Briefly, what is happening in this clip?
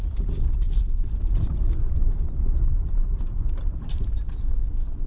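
Steady low rumble of a small motorhome's engine and tyres, heard from inside the cab as it drives slowly, with scattered light clicks and rattles over it.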